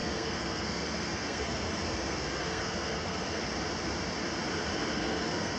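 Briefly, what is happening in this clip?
Storm-force typhoon wind channelled between high-rise tower blocks, a loud, steady rush mixed with heavy rain.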